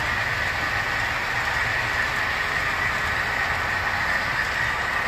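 Model freight train of boxcars rolling steadily past on the layout track, giving an even rumble and hiss of the wheels on the rails.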